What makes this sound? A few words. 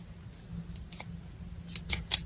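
camera lens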